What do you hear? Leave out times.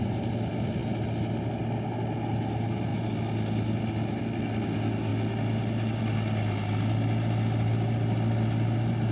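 Mahindra Yuvo 575 DI tractor's 45 hp diesel engine running steadily while it pulls a rotavator through wet paddy mud, with a deep steady hum, growing gradually louder as the tractor comes closer.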